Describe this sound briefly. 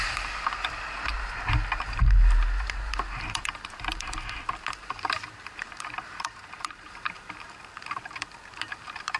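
Raindrops striking the camera's housing close to the microphone.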